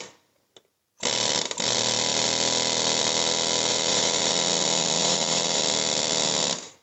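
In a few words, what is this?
air hammer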